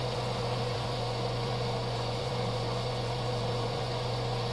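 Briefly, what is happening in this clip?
Steady hum of a small electric motor running, with an even hiss of moving air.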